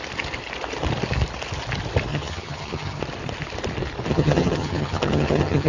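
Bicycle tyres rolling over a gravel path: a steady crackling crunch of small stones, with a low rumble that grows louder from about half a second in.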